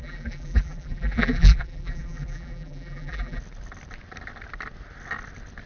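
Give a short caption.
Handling noise on an action camera: a series of sharp knocks and scrapes as it is moved about on its mount, with a low wind rumble underneath.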